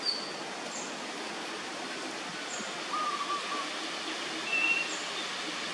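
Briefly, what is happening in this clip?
Scattered bird calls over a steady outdoor hiss.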